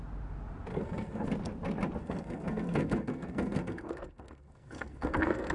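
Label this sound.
cart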